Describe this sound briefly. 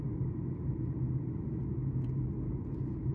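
Steady low rumble of a jet airliner's engines and airflow heard inside the passenger cabin during descent, with a faint steady hum on top.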